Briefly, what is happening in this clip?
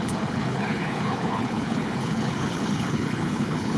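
Steady low background rumble with no distinct sounds standing out.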